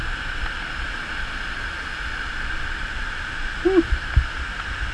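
Steady rushing of wind and river water, with low gusts of wind buffeting the body-worn camera's microphone as the jumper swings on the bungee cord. There is a loud buffet at the very start, and a short hummed voice sound rises and falls about four seconds in.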